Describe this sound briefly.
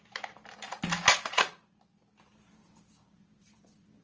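Toy foam-dart blaster being fired: three sharp snaps spread out, with three longer bursts of plastic rattling and clatter in between, over a faint steady low hum.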